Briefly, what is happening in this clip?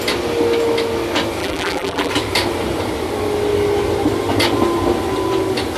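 Running sound of a Tobu 6050 series electric train car over its TM-63B traction motors: the whine of the motors and gears slides slowly down in pitch as the train slows. Sharp clicks come at irregular intervals over the rumble.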